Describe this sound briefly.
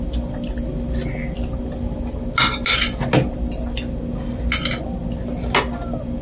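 Spoons and forks clinking and scraping on plates as people eat, in scattered sharp clicks.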